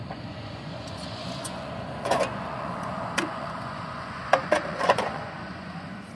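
Heavy logging equipment running steadily in the distance, with a few sharp clicks and knocks of tools being handled, in a cluster about four and a half seconds in.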